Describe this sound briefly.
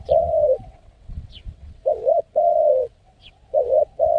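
Spotted dove cooing over and over in short phrases of two or three coos, with faint high chirps of small birds in between.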